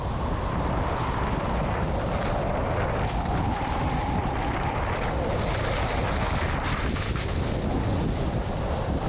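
Wind buffeting a GoPro 9's microphone during a fast ski descent at about 60 km/h, a loud steady rushing, mixed with the hiss and scrape of Head Kore 117 skis running over packed, tracked snow.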